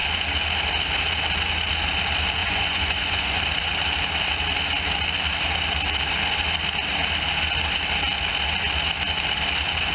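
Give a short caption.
Light aircraft's engine and propeller in steady cruise, heard from a camera outside under the wing, mixed with loud steady wind noise over the microphone.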